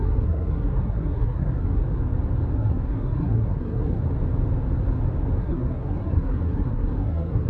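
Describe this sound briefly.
A car driving steadily: a low engine hum under constant road and tyre rumble.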